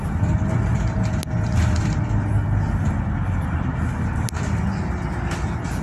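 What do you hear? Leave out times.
Service bus running along the road, heard from inside the passenger cabin: a steady low engine and road rumble with a faint gliding whine.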